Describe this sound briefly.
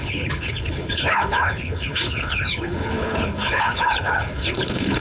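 Chickens and pigeons being let out of their coop: wings flapping as they fly and scramble out, with short clucking calls from the hens and roosters throughout.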